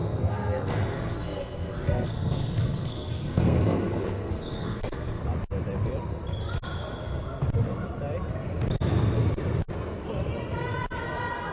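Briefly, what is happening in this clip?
Sneakers squeaking and footsteps on the wooden floor of a large sports hall as players run, with voices in the background.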